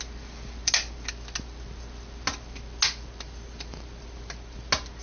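About ten sharp plastic clicks at irregular spacing, the loudest about one and three seconds in: the snap clips of an Alcatel One Touch Fierce phone's plastic housing popping loose as it is pried apart along the screen edge.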